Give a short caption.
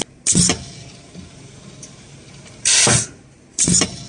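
Pneumatic mooncake pressing machine cycling.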